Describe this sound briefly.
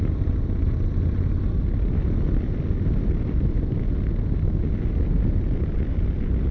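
Honda NC700X motorcycle riding at a steady cruise: the parallel-twin engine's even drone mixed with rushing wind, unchanging throughout.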